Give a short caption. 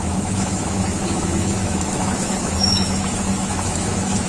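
Flour-coated chicken wings deep-frying in hot oil in a wok.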